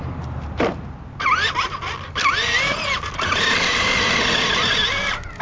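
Small electric motor of a toy truck whining, its pitch wavering up and down and then running steadier from about three and a half seconds in, with a single click about half a second in.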